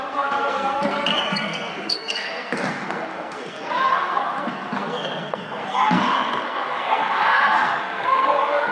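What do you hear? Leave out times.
Floorball match play in an echoing sports hall: players' voices calling on court, with sharp clacks of sticks and the plastic ball scattered through.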